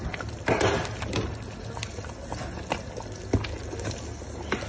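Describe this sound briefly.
Thick soup bubbling in a pot.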